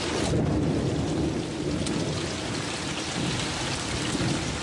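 Heavy rain and hail pattering on corrugated tin roofs as a steady hiss. About half a second in, a rumble of thunder swells up and then slowly dies away.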